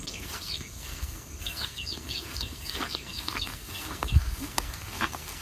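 A bird calling: a fast run of short, high, down-slurred notes, about four a second, with a few more notes before and near the end.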